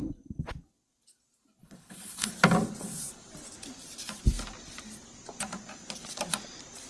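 Microphone handling noise: bumps and rustles as a microphone is handled, then a silent gap of about a second. After the gap come rustling and knocks at a lectern microphone, with one sharp low thump about four and a half seconds in.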